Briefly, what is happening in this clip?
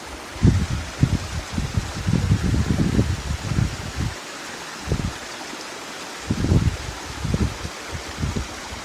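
Narrow waterfall pouring into a rocky stream: a steady rushing hiss of falling water.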